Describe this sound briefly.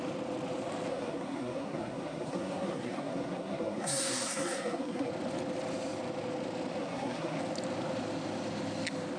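A steady, loud drone from a running machine, carrying one constant hum tone.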